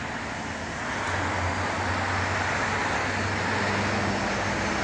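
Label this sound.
traffic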